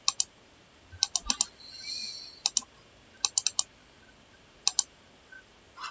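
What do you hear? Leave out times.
Computer mouse buttons clicking in a string of quick double-clicks.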